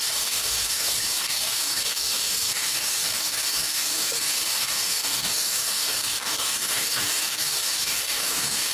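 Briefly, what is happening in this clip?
Kitchen tap water running as lettuce is rinsed, over a steady sizzle of peppers frying in a pan.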